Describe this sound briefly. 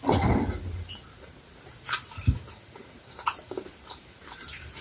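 A person chewing a mouthful of rice and fried tofu close to the microphone.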